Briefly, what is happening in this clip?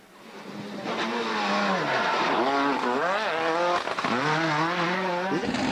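Ford Escort RS Cosworth Group A rally cars passing at speed, their turbocharged four-cylinder engines revving up and dropping back with each gear change.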